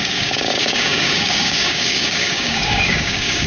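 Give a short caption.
A steady hiss.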